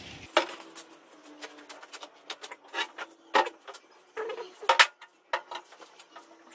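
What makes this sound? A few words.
crankshaft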